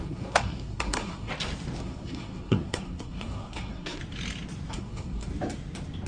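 Room tone of a lecture room: a steady low ventilation hum with many small irregular clicks, taps and rustles of people handling things, the sharpest about half a second in.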